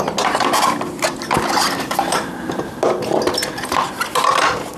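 Plastic bicycle fender being fitted to an e-bike: irregular clicks, knocks and clinks of the fender and its small mounting parts being handled.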